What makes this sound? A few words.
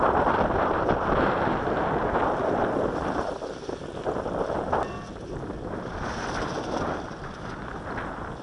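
wind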